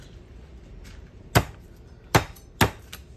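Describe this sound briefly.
Santoku knife chopping raw chicken skin and bones on a wooden cutting board.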